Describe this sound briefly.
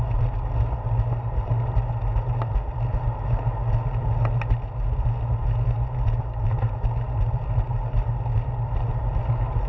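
Steady wind buffeting and rolling vibration picked up by a handlebar-mounted GoPro Hero 4 as a bicycle rides along a concrete path. It is a loud, even, low rumble with a few faint clicks from bumps in the path.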